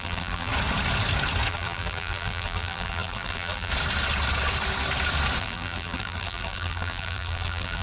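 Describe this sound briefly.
Water pouring in a steady stream from a tipped bucket and splashing into the water of a stone well below. It grows gradually louder.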